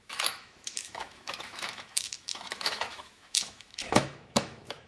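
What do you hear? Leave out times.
Plastic parts organizer box handled and rummaged through: knocks of the plastic case and clinks of small steel hex nuts being picked from its compartments.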